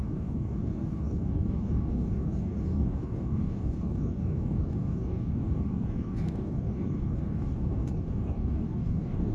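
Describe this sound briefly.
Cabin noise inside an Airbus A330-200 taxiing: the steady low rumble of its Rolls-Royce Trent 700 engines at taxi power, with a thin steady whine above it and a few faint ticks.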